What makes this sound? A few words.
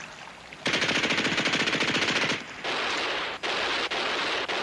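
gunfire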